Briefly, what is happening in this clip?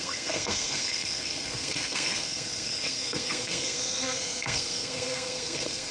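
Steady high-pitched buzzing of a rainforest insect chorus, with a few sharp knocks and clicks from handling.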